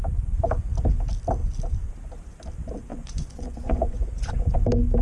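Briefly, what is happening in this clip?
Scattered knocks and taps of fishing gear being handled on a plastic kayak, over a steady low rumble of wind and water against the hull.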